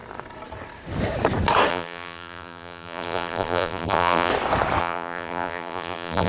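Hockey skate blades scraping and carving the ice in three swells, as the skater crosses over and stops. Sharp clicks come from a stick handling a puck.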